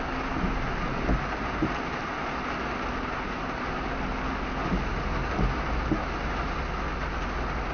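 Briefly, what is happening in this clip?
Car driving through heavy rain: a steady hiss of rain and wet-road tyre noise over a low rumble.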